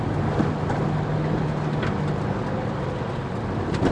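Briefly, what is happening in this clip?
A car driving slowly over a rough gravel and dirt track: a low engine hum and tyre noise, with scattered sharp clicks of stones under the tyres.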